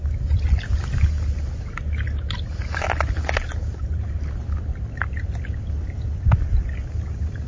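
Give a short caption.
Small waves lapping and trickling at a lake shore in many little splashes and clicks.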